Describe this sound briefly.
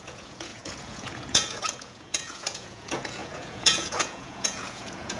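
A metal spoon scrapes and clinks against a kadai as yogurt-marinated chicken pieces are stirred into a sizzling spice paste.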